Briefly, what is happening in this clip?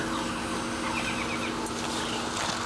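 Outdoor 3-ton heat pump unit running with a steady hum, while emergency sirens wail in the distance.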